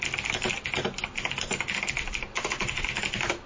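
Fast typing on a computer keyboard: a quick, continuous run of key clicks that starts just after the beginning, with a short pause a little before the end.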